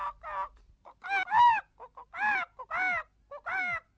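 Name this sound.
chicken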